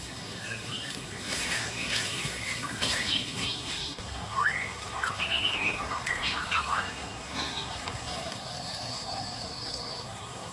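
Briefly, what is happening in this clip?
Wild birds chirping and calling over a steady outdoor background noise.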